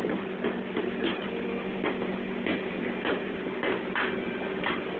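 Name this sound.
clicking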